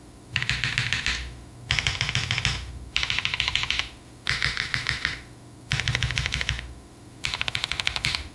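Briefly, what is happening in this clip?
Fast continuous typing on a Monokei x TGR Tomo mechanical keyboard: lubed linear Cherry MX Black switches with Kailh stems in a top-mounted aluminium plate, with GMK keycaps.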